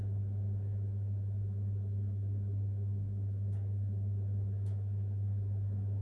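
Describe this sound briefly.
Steady low electrical hum, unchanging.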